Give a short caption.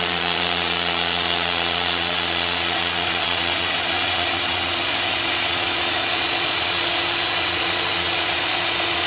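Porter Cable 7424XP random-orbit (dual-action) polisher running steadily with a high whine from its 4.5 amp motor, the pad working polish across a painted car panel.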